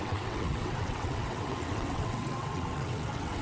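Water splashing and churning as several swimmers kick and wade through a swimming pool, a steady wash of noise.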